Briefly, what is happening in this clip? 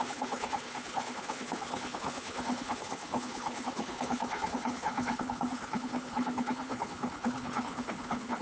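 Belt-driven flywheel-and-alternator rig and the electric water pump it powers, running steadily: a continuous hum with a fast, even rattle, over the hiss of water gushing from the pump's outlet.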